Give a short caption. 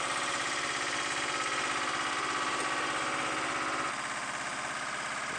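Jet turbine running steadily on an airfield flight line: a high, constant whine over a rushing roar.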